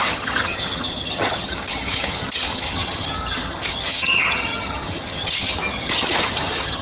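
Sections of a shock-corded metal tent pole clacking and snapping together as the pole is unfolded, several sharp clacks spread through. Birds chirp faintly in the background about halfway through.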